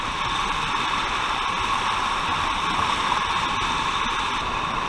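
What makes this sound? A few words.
river water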